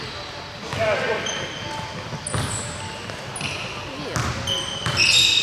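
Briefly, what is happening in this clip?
A basketball bouncing as it is dribbled on a hardwood gym floor, with sneakers squeaking in short high-pitched chirps as players run and cut.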